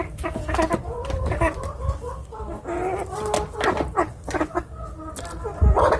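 Young chickens clucking with many short calls while they eat, over quick clicks of beaks pecking at the feed bowls. A louder short burst comes near the end.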